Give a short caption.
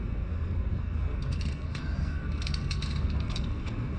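Fixed-gear bicycle ridden through a trick on asphalt.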